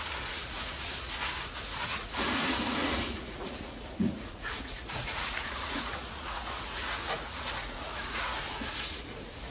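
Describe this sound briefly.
Sponge wiping a glass-ceramic stovetop.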